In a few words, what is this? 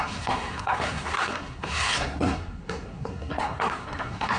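hockey stick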